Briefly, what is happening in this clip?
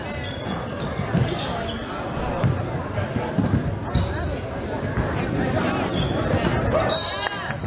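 Basketball bouncing on a hardwood gym floor during play, with voices echoing around a large gym. Short high-pitched squeaks are scattered through, typical of sneakers on the court.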